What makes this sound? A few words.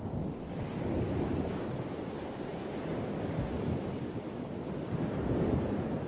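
ocean waves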